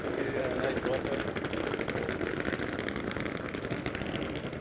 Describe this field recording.
Brussels, the very famous Manneken-Pis, a statue of a baby pissing. You must be Belgian to understand, perhaps ! The same sound as everybody ? Yes probably, the place is invariable !